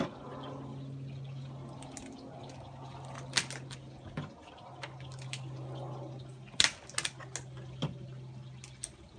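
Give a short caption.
Rubber bands being stretched over a watermelon and snapped into place one after another, giving sharp, irregular clicks. The melon is already bound with over 200 bands and squeezing under the tension. A steady low hum runs underneath.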